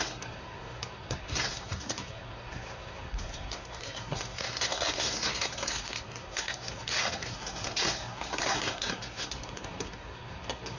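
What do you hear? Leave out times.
Trading-card pack wrappers being torn open and crinkled by hand, in irregular rustling bursts with short pauses between them.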